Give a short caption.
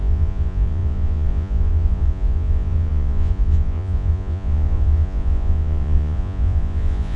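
Twin MerCruiser 7.4-litre V8 inboard engines running steadily underway, a deep even rumble heard at the helm.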